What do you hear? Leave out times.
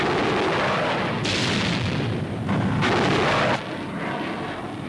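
Loud, continuous rumbling noise with no speech.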